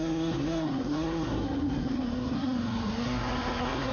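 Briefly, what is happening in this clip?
Hubsan H501S quadcopter's brushless motors and propellers, heard up close from a camera mounted under the drone.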